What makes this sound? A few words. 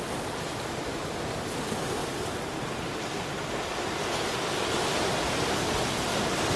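ocean waves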